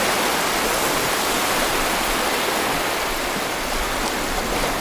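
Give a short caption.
Sea waves breaking and surf washing up a sandy beach.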